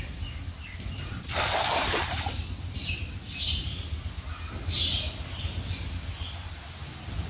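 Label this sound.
water splash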